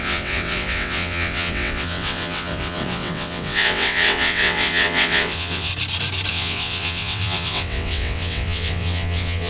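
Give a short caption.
Sandpaper being rubbed by hand over a steel axe head to smooth out blow marks.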